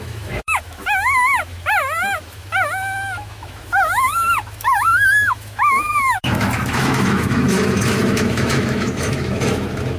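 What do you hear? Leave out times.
A dog whimpering.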